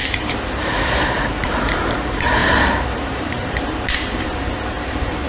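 Metal teaspoon stirring and pressing leaves steeped in hot water in a small clear cup: soft scraping with a few light, sharp clinks of the spoon against the cup.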